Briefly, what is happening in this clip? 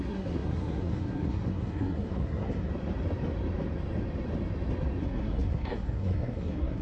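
Mixed freight train of covered hoppers and tank cars rolling past close by.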